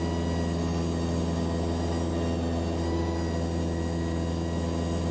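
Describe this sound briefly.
Cessna 172 Skyhawk's piston engine and propeller droning steadily in flight, heard inside the cabin. The pitch and level hold even throughout.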